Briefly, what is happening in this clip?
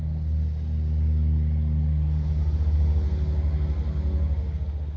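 Airbus AS350B3e (H125) helicopter running close by, its rotor beating in a fast, even low thud over the turbine.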